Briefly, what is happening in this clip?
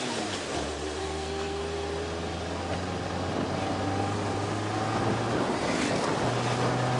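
Car engine heard close up from the bonnet while driving.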